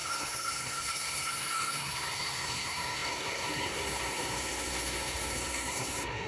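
Bench grinder wheel grinding the steel blade of a thread-cutting cutter: a steady hiss of metal on the abrasive wheel over a steady motor whine, as the blade's edge is sharpened. The grinding hiss stops about five and a half seconds in while the wheel keeps spinning.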